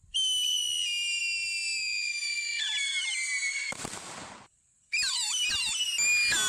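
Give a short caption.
Two whistling fireworks going off one after the other, set off by the remote-control firing robot. Each is a loud, shrill whistle that slides slowly down in pitch.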